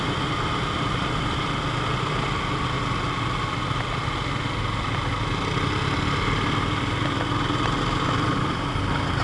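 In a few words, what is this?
motorcycle engine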